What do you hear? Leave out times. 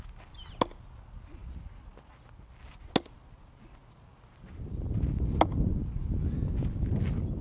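A thrown Dawson Raider 5 knife striking a wooden post.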